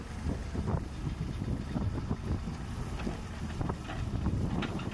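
Tractor engine running steadily while it powers a tractor-mounted hydraulic backhoe digging soil, with a run of short clattering knocks near the end.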